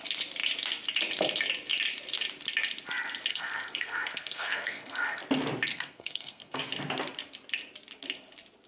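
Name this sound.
oil pouring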